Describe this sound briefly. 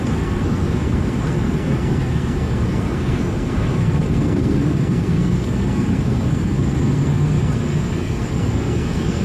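Steady low outdoor rumble of distant motor traffic.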